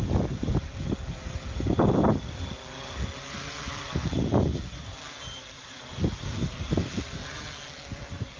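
Gusty wind buffeting the microphone in uneven low rumbles, over the faint steady whine of a Yuneec Q500 quadcopter's propellers hovering close by.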